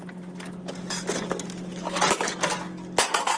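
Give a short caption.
Scrap metal being unloaded from a trailer by hand: a steady run of irregular clanks, rattles and crashes as pieces are thrown off onto the pile and shifted on the trailer deck, over a steady low hum.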